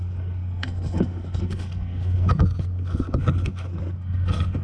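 Scattered knocks, scrapes and splashes of hands and a fish being handled aboard a kayak, loudest about two and a half seconds in, over a steady low hum.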